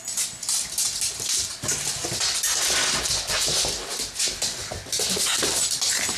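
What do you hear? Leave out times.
A bloodhound puppy and a pug play-wrestling.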